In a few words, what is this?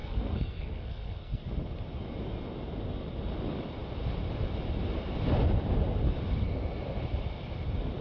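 wind noise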